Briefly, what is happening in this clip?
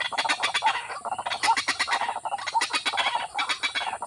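Rail-type waterbird calling.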